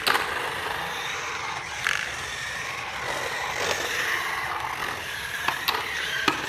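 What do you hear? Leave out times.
Racing-modified Roomba driven by planetary gearmotors running across a concrete floor: a motor and gear whine that glides up and down in pitch as it speeds up, slows and turns, over the rumble of its wheels rolling on the concrete.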